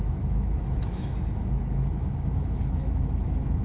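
Steady low rumble of idling vehicles and traffic, heard from inside a car's cabin, with a faint click about half a second in.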